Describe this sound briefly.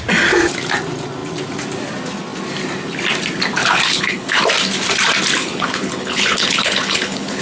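Bathwater sloshing and splashing in a bubble-filled tub as ferrets paddle and are washed by hand.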